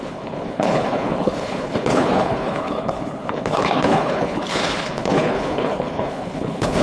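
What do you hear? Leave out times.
Fireworks going off.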